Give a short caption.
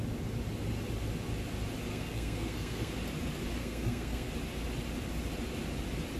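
Steady low rumble of the Freightliner Cascadia's diesel engine, heard from inside the cab while the truck creeps slowly, with a steady hiss above it.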